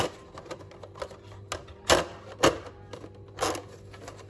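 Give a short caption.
Aluminium foil crackling and clicking in irregular sharp snaps as the crimped foil edge of a disposable foil tray is pried up and peeled back, over a steady low hum.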